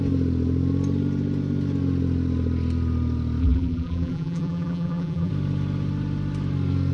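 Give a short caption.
Kioti CK2610 compact tractor's three-cylinder diesel engine running steadily under load as the tractor tries to drive out of deep mud.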